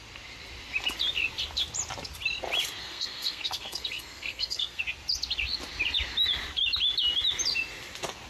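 Small birds chirping and twittering in rapid short calls, busiest from about half a second in until near the end, with a few soft clicks.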